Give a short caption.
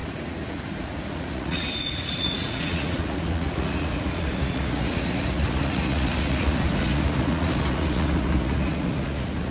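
Freight cars of a long CN train, tank cars and autorack cars, rolling past with a steady rumble and rattle of steel wheels on the rails.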